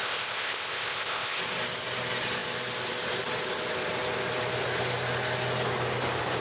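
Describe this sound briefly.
Stripe Hog line-removal truck at work: its engine and pump running steadily under a dense hiss from the high-pressure water-blasting head and vacuum recovery.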